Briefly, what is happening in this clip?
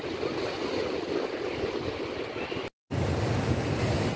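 Sea surf breaking and washing up a sandy beach in a steady rush, with wind buffeting the microphone.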